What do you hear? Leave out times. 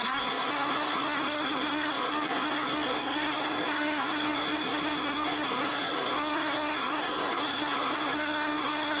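Steady hum of running bottle-handling machinery on a glass-bottle sterilizer line: a constant low drone and a high whine over an even hiss.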